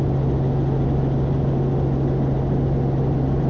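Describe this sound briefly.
Helicopter engine and rotor heard from inside the cabin.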